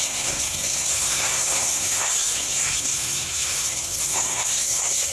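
A stream of water pours over catfish in a plastic mesh basket and splashes onto wet concrete as the fish are rinsed. It is a steady gushing splash with a few brief splats.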